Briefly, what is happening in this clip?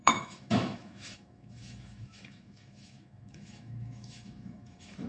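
Hands rubbing a dry flour mixture in a steel bowl, a soft rustle.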